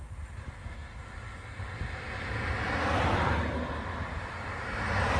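Vehicles passing on a road: rushing tyre and engine noise swells to a peak a little past halfway, eases, then swells again near the end, over a steady low rumble.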